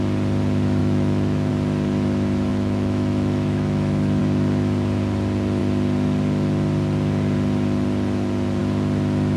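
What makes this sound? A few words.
aircraft engine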